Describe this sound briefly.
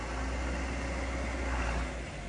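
Small truck's engine running, the engine note swelling and easing several times as the truck is held up by a tree root in its path.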